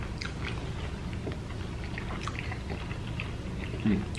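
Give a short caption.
A person chewing soft food.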